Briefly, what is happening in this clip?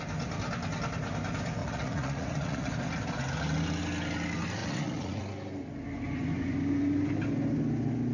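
Classic cars rolling past slowly with engines running.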